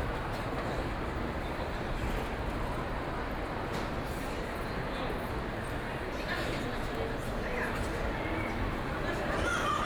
Super Brand Mall, Lujiazui Area - inside the mall
Walking inside the mall, Binaural recording, Zoom H6+ Soundman OKM II
Shanghai, China, 21 November 2013, 13:10